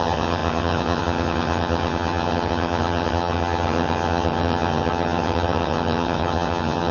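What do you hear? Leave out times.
A 6V92 Detroit Diesel two-stroke V6 running steadily at idle, on five cylinders with one sticking injector disabled.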